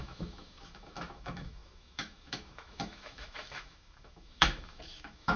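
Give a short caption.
Hand tools on a metal engine part held in a bench vise: scattered metal clicks and knocks as a socket on an extension is fitted and worked.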